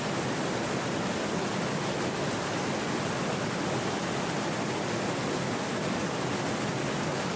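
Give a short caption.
Small waterfall and mountain stream running over rocks: a steady, even rushing of water.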